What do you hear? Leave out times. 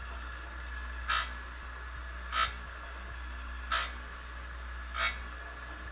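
Surface grinder running with a steady motor and wheel hum.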